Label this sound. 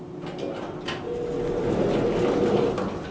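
elevator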